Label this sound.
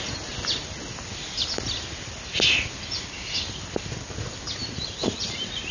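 songbirds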